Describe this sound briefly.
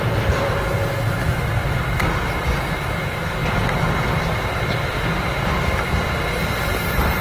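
PKP Cargo Siemens Vectron electric locomotive 193-503 running light toward the listener.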